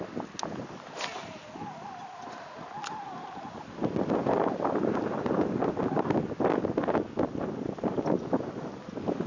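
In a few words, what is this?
wind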